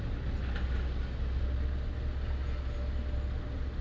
Demolition of old house, traffic sound, Binaural recordings, Sony PCM D100+ Soundman OKM II